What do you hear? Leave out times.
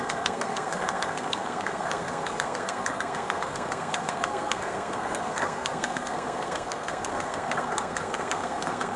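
Fingertips tapping rapidly on a Pocket PC's plastic touchscreen.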